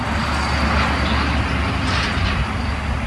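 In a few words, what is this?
car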